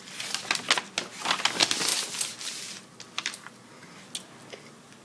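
A sheet of paper rustling and crinkling as it is handled, for about two seconds starting half a second in, followed by a few faint ticks.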